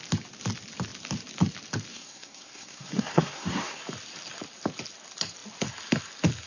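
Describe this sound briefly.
Footsteps in snow.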